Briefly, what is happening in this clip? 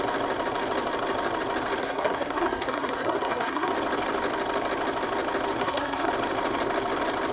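Bernina sewing machine running steadily at an even speed, topstitching through the layers of a shirt collar.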